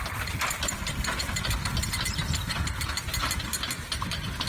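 A rebuilt John Deere hay rake being towed, its gearbox and toothed reel clattering in quick, irregular clicks over the steady low running of the small utility vehicle pulling it.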